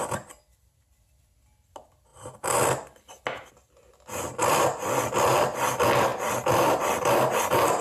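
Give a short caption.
Gyokucho Razor ryoba Japanese pull saw cutting through a wooden board by hand. A couple of short bursts of strokes come first.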